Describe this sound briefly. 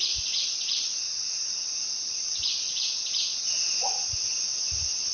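Tropical forest ambience: a steady high insect drone.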